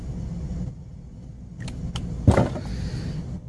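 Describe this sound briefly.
A few sharp knocks and clicks of a whetstone being handled and clamped into its screw-knob holder on a workbench, over a steady low hum.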